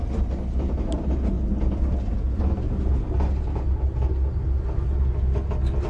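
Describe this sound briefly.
Passenger train running, heard from inside its onboard toilet cubicle: a steady low rumble with a constant hum and scattered light clicks and rattles.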